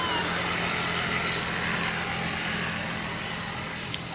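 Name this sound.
ambient hum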